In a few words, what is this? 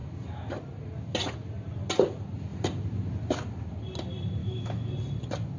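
spoon and bowl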